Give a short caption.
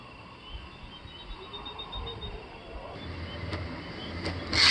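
Night insects chirping faintly in short pulses.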